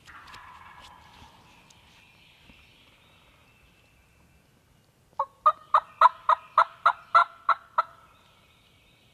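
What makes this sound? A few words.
turkey call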